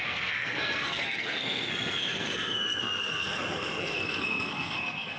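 Jet aircraft flying past: a steady jet rumble with a high engine whine that slides slowly down in pitch as it goes by, easing off a little near the end.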